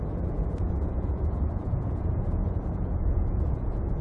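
Airbus A330-200's twin jet engines at takeoff thrust during the takeoff roll: a steady low rumble.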